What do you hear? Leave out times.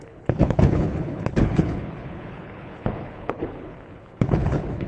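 Daytime aerial fireworks.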